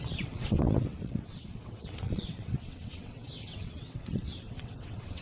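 A flock of house sparrows chirping: short, downward-sliding chirps from several birds at once, repeated throughout. Low thumps and rumbles sound beneath them, the loudest about half a second in.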